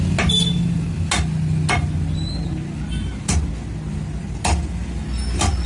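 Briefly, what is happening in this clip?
A heavy butcher's cleaver chopping goat meat on a wooden chopping block.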